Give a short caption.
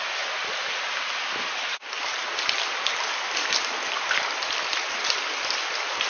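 Water dripping from icicles and wet rock ledges.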